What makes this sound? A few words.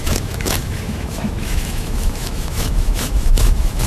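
sickle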